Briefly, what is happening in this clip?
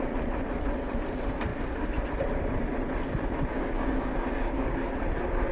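Mountain bike riding noise: tyres rolling with a steady hum, and wind rumbling on the handlebar camera's microphone.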